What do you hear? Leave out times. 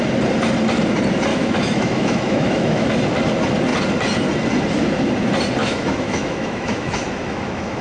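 Passenger train carriages rolling past at speed, the wheels clattering over rail joints and switches with many sharp clicks.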